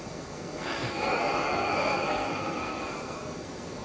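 A man's long audible breath, starting about a second in and lasting a couple of seconds, over a steady background hiss.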